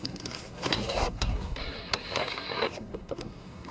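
Scattered clicks and knocks of gear being handled on a plastic kayak, with a brief whir about two seconds in.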